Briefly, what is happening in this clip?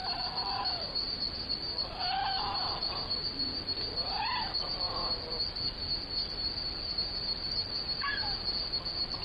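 Florida panther caterwauling.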